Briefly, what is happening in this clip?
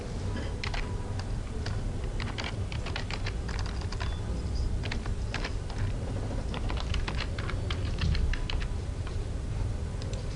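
Typing on a computer keyboard: irregular runs of keystroke clicks, over a low steady hum.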